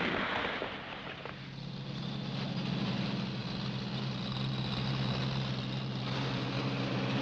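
Truck engine running steadily, a low even drone that sets in about half a second in and holds, after a louder noisy passage fades out.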